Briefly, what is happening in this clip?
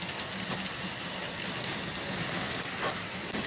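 Model freight cars rolling along a model railroad track: faint, irregular clicking and ticking over a low steady hum.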